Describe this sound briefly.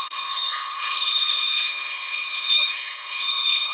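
Electric hand planer, mounted upside down as a benchtop jointer, running with a steady high whine while its cutterhead planes the edge of a wooden board.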